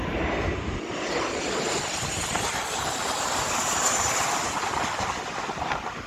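Twin-engine jet airliner passing low overhead on final approach to land: a loud jet roar with a high engine whine that is strongest about three to four seconds in.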